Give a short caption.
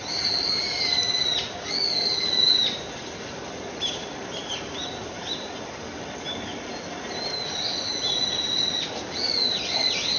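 Japanese tit calling repeatedly in short phrases over a steady background hiss.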